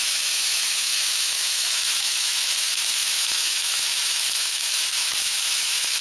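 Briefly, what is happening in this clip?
Turkey cutlets and turkey patties frying in nonstick pans on a gas stove: a steady, even sizzle, with a few faint ticks.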